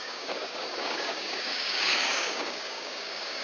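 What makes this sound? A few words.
motorcycle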